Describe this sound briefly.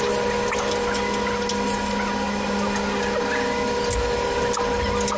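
A steady machine hum made of several level tones, with small irregular clicks scattered through it as wires are worked with pliers.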